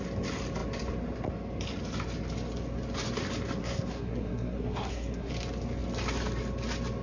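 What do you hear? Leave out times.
Wrapped frozen food packages being set into a freezer door shelf: scattered light knocks and plastic crinkles over a steady low hum.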